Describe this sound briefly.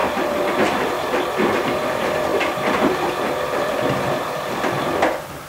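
Electrolux EWF9042R7WB front-loading washing machine running with a light load: a steady motor hum with irregular knocks and clicks from the drum.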